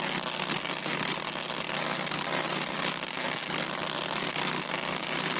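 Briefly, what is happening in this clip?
Large Tesla coil firing.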